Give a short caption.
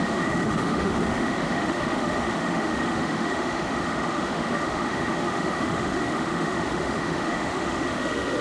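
Repaired electric kettle heating water.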